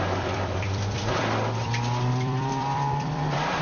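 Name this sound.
rally car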